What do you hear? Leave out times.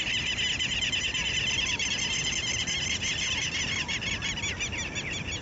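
Dawn chorus.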